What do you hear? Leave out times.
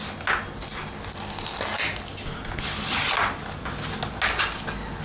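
Cardboard packaging being opened by hand: a card sleeve slid off an inner box, with several scrapes and light taps of card and the inner tray against a table.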